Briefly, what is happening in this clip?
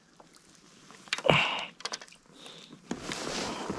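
Handling of the fish and gear in the kayak gives a few short knocks.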